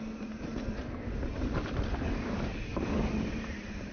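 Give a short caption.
Mountain bike rattling and rumbling over rough, rocky trail.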